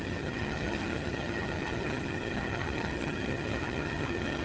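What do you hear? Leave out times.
Freight cars of a CSX manifest train, tank cars and boxcars, rolling past close by, their wheels clacking steadily over the rail joints.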